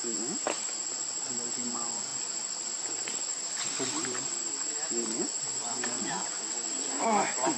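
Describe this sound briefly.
Steady, high-pitched drone of insects, carrying through unchanged.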